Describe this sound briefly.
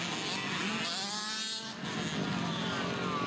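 Small dirt bike engines running on a motocross track, their pitch rising and falling as the riders work the throttle.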